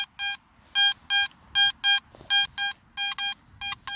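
Garrett AT Max metal detector sounding its target tone: about a dozen short beeps of one steady pitch, mostly in pairs, as the coil is swung back and forth over the spot. The beeps come back the same on every pass, a solid, repeatable signal from a buried metal object.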